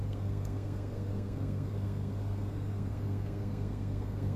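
Steady low electrical hum from the energized relays and contactors of a cold-room controller wiring board.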